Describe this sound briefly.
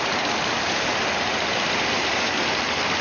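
Engines of several fishing boats running hard under load as they drive through breaking surf, mixed with the rush of the waves.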